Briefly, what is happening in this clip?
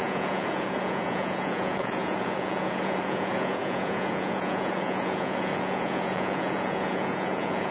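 Utility bucket truck's engine running steadily: a constant mechanical drone with a steady low hum.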